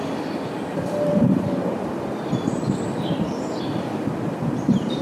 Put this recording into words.
I record a sound under this bridge which is the place where I will instal my new project about white noise.